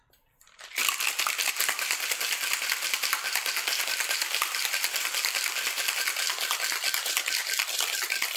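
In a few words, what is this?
cocktail shaker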